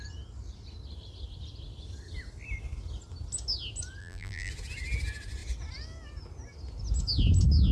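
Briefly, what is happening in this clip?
Garden birds singing and chirping in many short, quick phrases.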